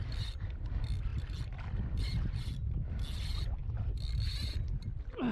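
Saltwater spinning reel cranked in short spells, whirring about once a second with brief pauses, as a heavy fish is winched up off the bottom on a jig. Low wind and water noise runs under it, and near the end there is a brief sound that falls steeply in pitch.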